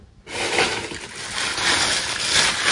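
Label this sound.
plastic bag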